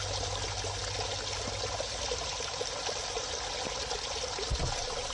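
Water pouring over a rock ledge in a small creek waterfall, a steady splashing flow that starts abruptly a moment in. A brief low bump about four and a half seconds in.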